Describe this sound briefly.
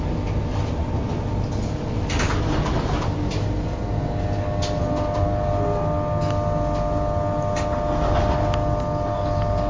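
Inside an Intercity 225 passenger coach as the train draws into a station and comes to a stand: low steady running rumble.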